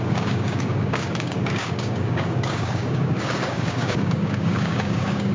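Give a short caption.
Commercial kitchen prep sounds: a steady low hum, like burners or an extractor fan running, under dense crackling, scraping and clattering of utensils and ingredients.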